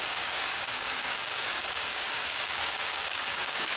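Food frying in hot oil: a steady sizzle with a few faint crackles.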